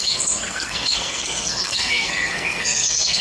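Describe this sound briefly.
Several songbirds singing and chirping in short phrases, over footsteps on dry leaves along the trail.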